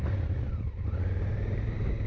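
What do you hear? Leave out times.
Honda Africa Twin adventure motorcycle running steadily at road speed: a low engine drone under steady wind rush.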